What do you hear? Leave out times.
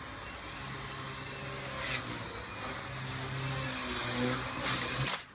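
Align T-Rex 250 DFC electric RC helicopter whining steadily in flight.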